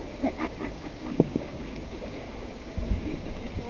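Shallow water sloshing and swishing as a metal detector's search coil is moved through it, with light wind on the microphone and one sharp click about a third of the way in.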